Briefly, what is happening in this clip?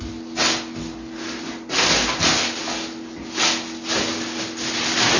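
A cardboard box being handled on a wooden table: a series of knocks, scrapes and thuds as it is stood on end and shifted.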